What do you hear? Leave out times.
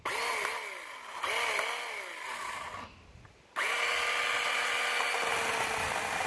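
Scott's 24-volt cordless electric chainsaw running under load as its chain cuts into wood.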